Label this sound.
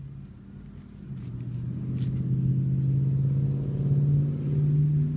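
vehicle engine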